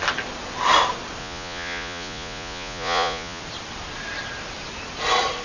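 A man breathing hard, with about four forceful breaths out a second or two apart, as he catches his breath between sets of burpees.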